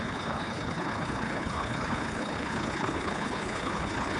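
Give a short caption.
Volvo FH12 460 tractor unit's D12D diesel engine idling steadily.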